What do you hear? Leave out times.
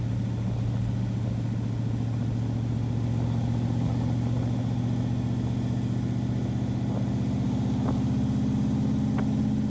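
A 1974 Chevrolet Corvette's V8 engine running steadily on the road, heard from the open cockpit with the top off.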